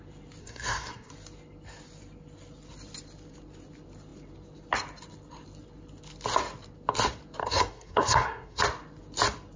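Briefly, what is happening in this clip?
Chinese cleaver chopping fresh coriander on a wooden cutting board.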